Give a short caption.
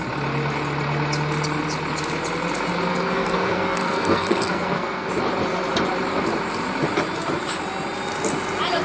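Wordless voice sounds.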